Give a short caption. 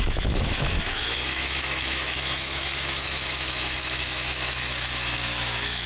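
A 4.5-inch angle grinder spins a wool buffing pad over granite, running steadily while it polishes compound into a repaired chip.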